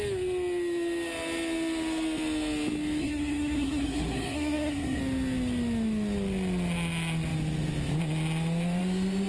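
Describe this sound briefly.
BMW S1000RR inline-four engine heard from on board at track speed. The revs climb and fall through the corners, and the pitch drops sharply at gear changes, over a steady rush of wind.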